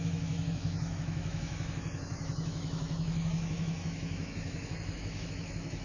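A car engine running at low revs with a steady hum as the car manoeuvres slowly, growing slightly quieter near the end.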